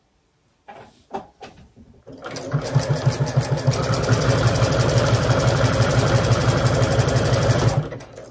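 Domestic sewing machine stitching a jacket side seam at a steady speed, with a rapid even stitching rhythm for about five seconds before it stops. A few light clicks of fabric handling come just before it starts, and a single knock follows soon after it stops.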